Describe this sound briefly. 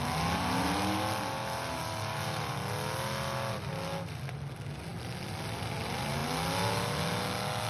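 Several demolition derby cars' engines revving up and down at once, over and over, as the cars push and ram in the pit, with a few sudden crashes of cars hitting each other.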